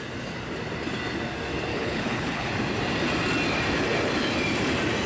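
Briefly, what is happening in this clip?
Norfolk Southern intermodal freight train passing.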